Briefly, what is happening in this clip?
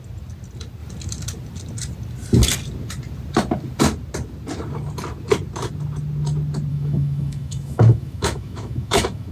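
Fidget toys being handled, sorted and set down.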